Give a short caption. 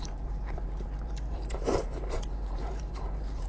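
Close-miked eating of a braised sheep's head: gloved hands tearing the meat off the bone, with irregular wet squelches, crunches and chewing sounds.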